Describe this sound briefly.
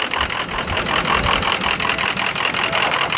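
An engine idling steadily.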